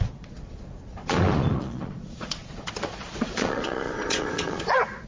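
A door slams shut a little over a second in, followed by a few small knocks and clicks.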